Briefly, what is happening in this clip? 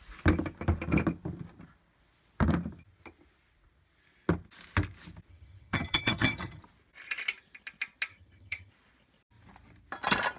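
Used engine parts, pistons on connecting rods among other metal pieces, clinking and clattering against each other as they are moved around in a cardboard box. The rattling comes in about five separate bursts with short pauses between.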